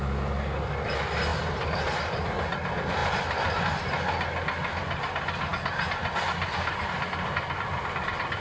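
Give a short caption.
Shantui SD22K crawler bulldozer working: its diesel engine running under load with the steel tracks clanking and rattling. The sound fades as the machine drives away, and the engine note rises briefly late on.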